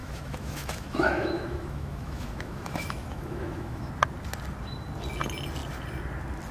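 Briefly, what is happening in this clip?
A goshawk on its kill, a cock pheasant, stirring dry twigs, leaves and feathers in the undergrowth: scattered short rustles and crackles with a few light clinks.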